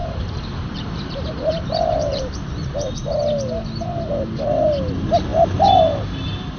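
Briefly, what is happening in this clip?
Spotted dove cooing: a long run of short, falling coos in quick groups of two to four, one group after another.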